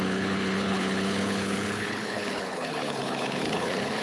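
Husqvarna two-stroke chainsaw running at high revs with a steady pitch. The pitch sags lower about two seconds in and picks back up near the end.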